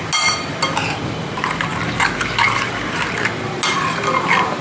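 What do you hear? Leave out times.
A spoon stirring a thick, wet spice marinade of yogurt, oil and lemon juice in a bowl, with irregular clicks and scrapes of the spoon against the bowl.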